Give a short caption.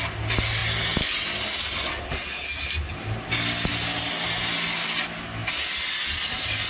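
Aerosol can of 2K clear coat lacquer spraying onto a bicycle frame.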